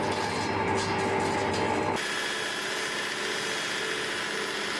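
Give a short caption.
A table saw cutting a thin strip of wood.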